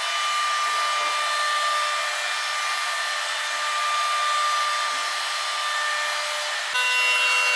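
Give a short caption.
Router spindle of a Lee Hyun multi-wood CNC machine running with a steady high whine, its bit milling a groove and dentil cuts into a wooden moulding.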